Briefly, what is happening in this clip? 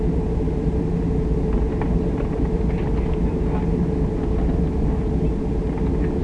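Airbus A340 cabin noise while taxiing: a steady low rumble from the engines and rolling aircraft.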